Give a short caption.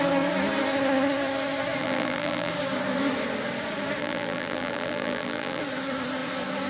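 Many honeybees buzzing at their hive entrance, several wingbeat tones overlapping.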